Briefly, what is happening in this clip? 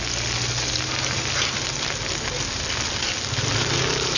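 Slices of ham frying in oil on a flat-top griddle: a steady sizzle with fine crackles.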